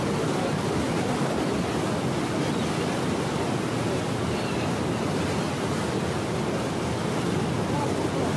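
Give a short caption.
Steady rushing noise of a ferry's wake, water churned white by the propellers, with a few faint gull calls.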